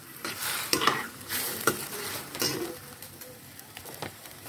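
Metal spatula stirring and scraping in a hammered aluminium wok of soy-sauce gravy with onions and chilli, the sauce bubbling and sizzling as it heats toward the boil. Several separate scrapes come in the first three seconds, then it quietens.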